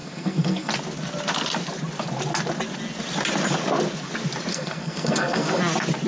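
A person biting into and chewing a mouthful of burger, with muffled murmured 'mm' sounds and scattered small clicks.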